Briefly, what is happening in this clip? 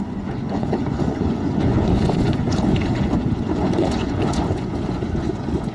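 4WD ute's engine pulling uphill on a rocky track, tyres crunching over loose rocks and gravel.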